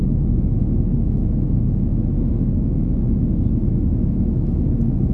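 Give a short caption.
Steady low roar of the engines and rushing air inside the cabin of an Airbus A330-900neo in flight, heard from a seat beside its Rolls-Royce Trent 7000 engine, with a faint steady hum running through it.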